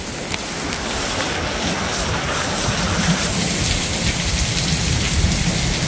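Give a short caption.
Heavy, steady rain pouring down, with strong storm-wind gusts buffeting the microphone in a low, rumbling roar.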